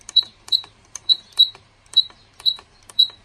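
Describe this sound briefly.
Pertronic F100A fire alarm panel's keypad beeping at each key press as test device numbers are entered.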